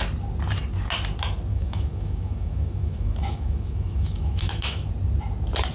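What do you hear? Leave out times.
Unboxing packaging being handled: irregular rustling and crinkling of paper, cardboard and plastic wrap, ending with a folded paper leaflet being opened out.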